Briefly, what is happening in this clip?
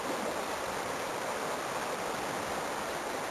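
Whitewater of a small creek rapid rushing over rocks, a steady hiss of water.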